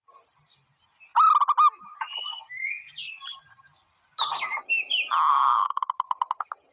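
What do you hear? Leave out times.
Zebra doves calling: three loud bouts of rapid staccato cooing, the last and longest ending in a fast run of clipped notes. Smaller birds chirp faintly between the bouts.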